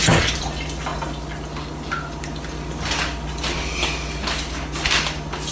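A running kitchen tap is shut off right at the start with one sharp knock, followed by faint drips and light scattered handling sounds.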